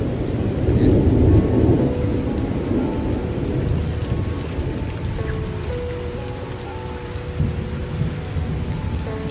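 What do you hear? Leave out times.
Heavy rain falling steadily.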